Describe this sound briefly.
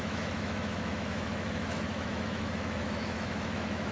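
Steady, loud drone of a steel rebar hot rolling mill's cooling bed and roller-table machinery.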